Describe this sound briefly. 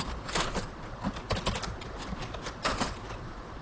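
Typing on a computer keyboard: irregular keystroke clicks, a few of them louder.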